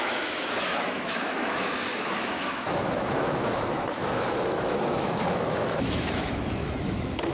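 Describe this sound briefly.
Skateboard wheels rolling over concrete, a steady rolling noise with scattered clicks and knocks from the board.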